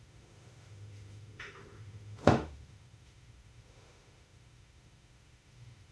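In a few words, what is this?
torch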